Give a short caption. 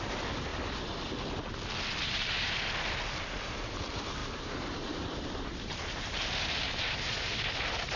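Wind buffeting the microphone of a snowboarder riding downhill.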